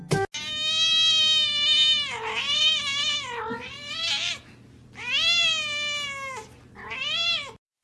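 A domestic cat yowling: two long, drawn-out meows of two to three seconds each, rising and then falling in pitch, and a short third meow near the end.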